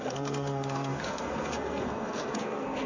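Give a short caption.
Rummaging through a car's glove compartment: scattered clicks, knocks and rustles of papers and objects being moved about.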